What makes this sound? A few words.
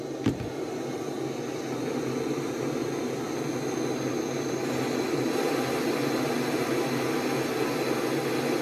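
gas torch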